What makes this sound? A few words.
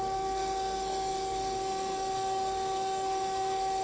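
band saw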